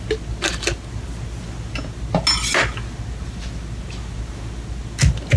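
Plastic cups handled on a work table: scattered faint clicks and light knocks, with the loudest, a short plastic clatter, about two seconds in as a red plastic cup is set down upside down. Two dull thumps come near the end as the small paint cups are handled.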